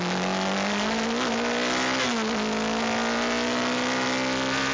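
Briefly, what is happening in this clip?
Volkswagen-engined Dallara 392 Formula 3 car's four-cylinder racing engine running hard under load.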